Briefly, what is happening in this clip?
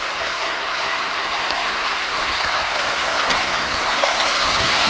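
Rushing river water heard from a canoe, growing steadily louder as the canoe runs into a riffle of rougher water.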